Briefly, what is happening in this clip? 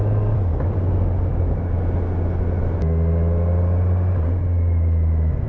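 Kawasaki Z1000's inline-four engine running steadily at road speed, with wind and road noise.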